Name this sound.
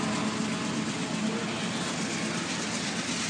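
freight train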